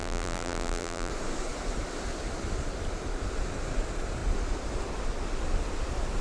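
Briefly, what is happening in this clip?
Strong wind buffeting the microphone in a steady low rumble, with ocean surf breaking underneath.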